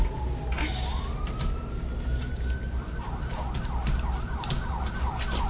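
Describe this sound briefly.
A siren wailing, gliding slowly down and back up.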